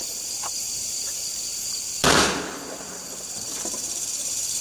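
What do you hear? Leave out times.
A 57-shot firework cake firing. It gives two runs of rapid sharp crackling.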